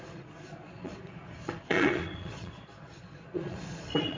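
Rolling pin working a sheet of dough on a hard surface: light rubbing with a few clacks, and one sharp knock about two seconds in.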